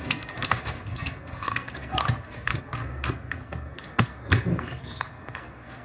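Irregular clicks and knocks of wires, plugs and connectors being handled and plugged in on top of an amplifier, over a low steady hum.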